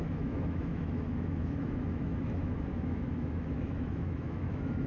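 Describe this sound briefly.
JR Kyushu 813 series electric multiple unit running along the line: a steady rumble of wheels on rail with motor hum, heard from inside the train.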